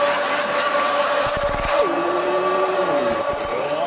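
Two men's voices holding long chanted notes at once, one steady and the other dropping to a lower pitch about halfway and sliding down further near the end, with a few low conga thumps.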